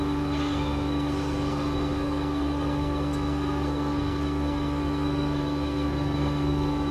the city, the country & me: march 17, 2009